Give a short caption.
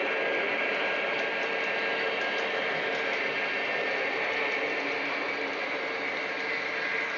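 Lionel O-gauge model train running on three-rail track, led by the LionChief 2.0 Alaska Railroad 0-6-0T steam switcher: a steady rolling rumble of wheels on the rails with the locomotive's motor hum.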